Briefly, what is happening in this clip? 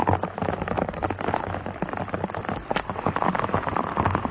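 Heavy monsoon downpour: a steady, dense hiss of rain pelting down on the ground and runoff, made of countless tiny drop ticks.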